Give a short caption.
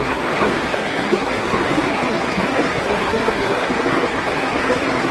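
Mountain valley stream, water rushing in a steady, unbroken wash.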